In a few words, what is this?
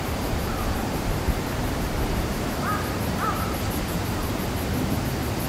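crow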